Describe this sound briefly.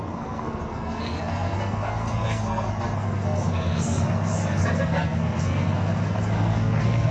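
Diesel bus engine idling steadily, heard from inside the passenger saloon.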